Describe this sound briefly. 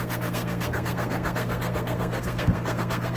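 A utility knife blade scraped in quick short strokes across a cloth mouse pad, rasping off built-up grime.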